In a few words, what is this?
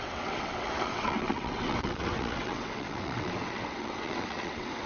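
train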